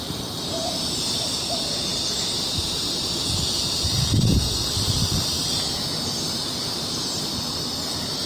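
Northern dusk-singing cicada giving a steady, high-pitched distress buzz as it struggles in a bird's beak. A low thump about four seconds in.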